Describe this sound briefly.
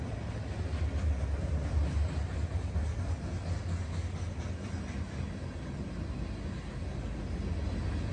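Freight cars of a mixed manifest train rolling past at close range.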